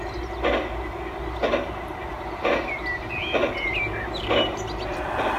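G-scale model steam locomotive running slowly on garden track, with a regular beat about once a second; birds chirp in the middle. Near the end a steadier, louder engine drone from a model diesel takes over.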